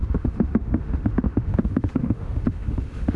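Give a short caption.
Mountain bike riding fast down a dirt singletrack: heavy wind buffeting on the microphone over the rolling of knobby tyres on dirt, with frequent small knocks and rattles from the bike over rough ground.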